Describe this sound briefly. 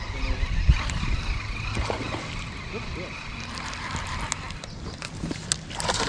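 Wind on the microphone and water lapping against a boat hull.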